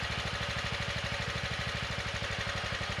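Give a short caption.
Riding lawn tractor's replacement engine running at high speed during a test drive.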